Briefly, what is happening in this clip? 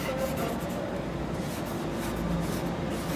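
Cotton swab rubbing over the surface of an old oil painting in quick, repeated short strokes as it is cleaned for restoration.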